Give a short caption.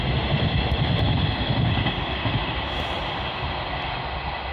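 Distant passenger multiple-unit train running past.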